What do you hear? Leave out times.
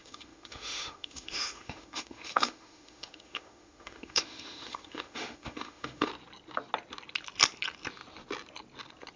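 A person biting and chewing sauced chicken wings close to the microphone, with many short clicks of mouth and teeth on the meat.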